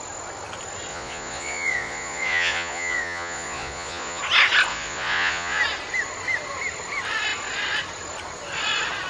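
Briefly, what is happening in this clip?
Outdoor animal ambience. Scattered bird chirps and short falling whistled notes come first.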